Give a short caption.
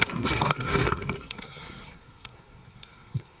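Underwater gurgling of a scuba diver's exhaled bubbles.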